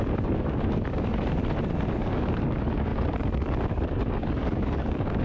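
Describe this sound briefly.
Wind buffeting the microphone over the steady drone of an outboard-powered speed boat running across the water.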